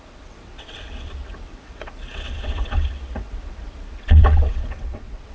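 A hooked largemouth bass splashing and thrashing at the surface beside a kayak as it is reeled in. The splashing builds from about half a second in, with one sudden loud splash about four seconds in.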